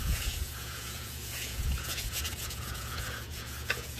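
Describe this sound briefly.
Paper towel dampened with rubbing alcohol wiping a smooth, non-porous surface clean: faint, irregular rubbing strokes with a few soft low thuds from the hand.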